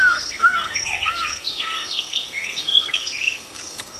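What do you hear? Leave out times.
Several birds calling and singing.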